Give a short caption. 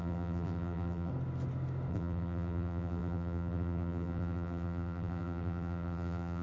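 JR Central Series 85 diesel railcar under way, its diesel engines running with a steady low drone, with wheel and rail noise, heard from inside the leading car.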